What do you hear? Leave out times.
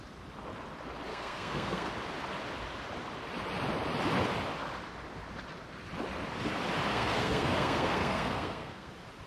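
Sea waves washing onto a beach.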